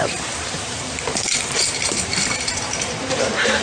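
Gift items being handled and unpacked at a table: small clinks and knocks, with a few sharp clinks about one and a half seconds in.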